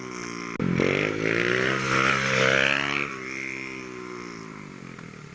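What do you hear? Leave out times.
Small dirt bike's engine revving as it accelerates, its pitch climbing and dropping again and again.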